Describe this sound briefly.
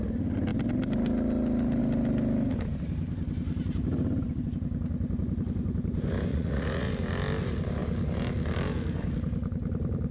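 Quad bike (ATV) engine running while being ridden, its revs rising and falling several times.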